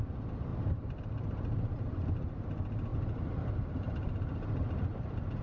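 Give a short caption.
Steady in-cab noise of a 2015 GMC Sierra 3500HD with a 6.6 Duramax diesel cruising at about 65 mph: road and tyre noise over a constant low drone.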